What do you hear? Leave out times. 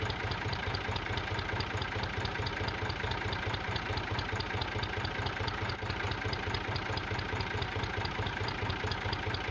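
Steady engine idle with a fast, even chugging pulse, like a tractor engine, running unchanged.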